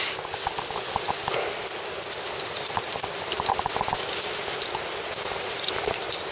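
Water dripping from a small seep spring into a stainless steel pot: scattered, irregular plinks and ticks. A brief soft rustle comes right at the start.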